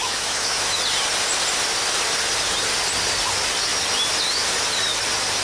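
Outdoor forest ambience: a steady, even hiss with a few faint, brief high bird chirps scattered through it.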